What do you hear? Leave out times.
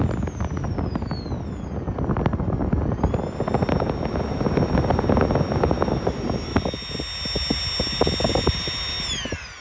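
Electric-compressor hybrid jet thruster firing at full combustion.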